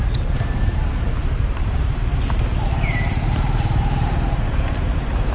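Outdoor ambience: a steady low rumble with scattered faint clicks, and one brief high chirping call about three seconds in.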